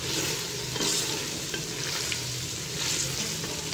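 Beef trotters (paya) and their cooking liquid sizzling and bubbling steadily in an open aluminium pressure cooker on the heat, with a few faint pops.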